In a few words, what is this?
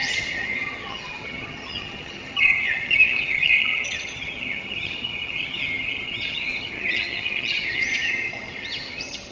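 bird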